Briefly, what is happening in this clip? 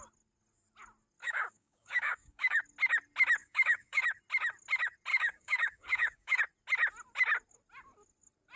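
Female grey francolin (teetar) calling.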